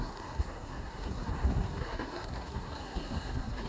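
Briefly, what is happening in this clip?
Mountain bike descending a dirt singletrack: wind rumbling across the GoPro's microphone, with tyres rolling over dirt and the bike rattling over bumps.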